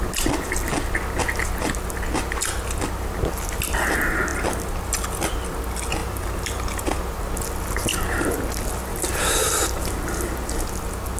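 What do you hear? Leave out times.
A man chewing a mouthful of stir-fried mi goreng instant noodles close to a clip-on mic.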